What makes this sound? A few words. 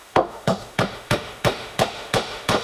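hammer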